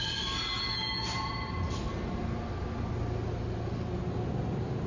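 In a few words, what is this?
subway train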